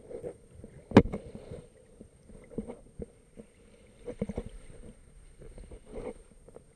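Water sloshing and irregular knocks on an underwater camera and its housing as it is moved through the water, with one sharp knock about a second in.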